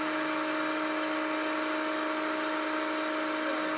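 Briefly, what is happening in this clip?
13-inch benchtop thickness planer running and planing wood.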